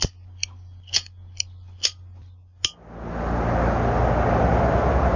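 A cigarette lighter flicked repeatedly: about seven sharp, irregular clicks over a faint low hum. About three seconds in, a steady rushing background noise fades up and holds.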